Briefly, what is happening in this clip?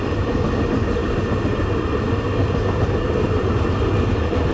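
Container freight train's wagons rolling past close by.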